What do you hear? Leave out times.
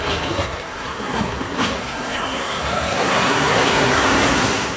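McNeilus automated side-loader garbage trucks at work: a diesel engine running with sharp clanks of the cart being lifted and dumped, and the engine revving up with a rising whine to drive the hydraulics.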